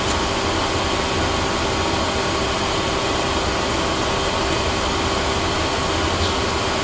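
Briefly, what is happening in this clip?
Steady background hum and hiss with a low rumble and a faint steady tone, unchanging throughout.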